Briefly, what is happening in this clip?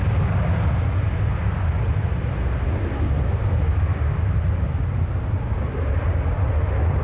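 Airliner's engines, loud.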